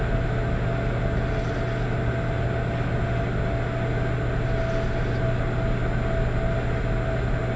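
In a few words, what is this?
electric fireplace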